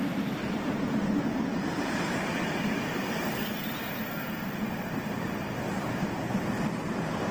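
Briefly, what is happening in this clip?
A diesel multiple unit's engines run steadily at the platform.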